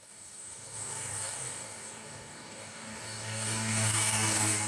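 A motor or engine hum at a steady pitch, first swelling about a second in, then growing loudest around three to four seconds in before easing off.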